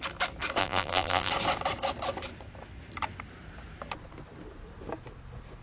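Ratcheting driver with a T20 Torx bit backing out the screws of a factory mass airflow sensor, clicking rapidly and evenly at about six clicks a second. The clicking stops a little before two and a half seconds in, and a few scattered light clicks follow as the sensor is handled.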